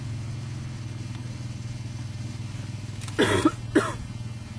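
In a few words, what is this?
cough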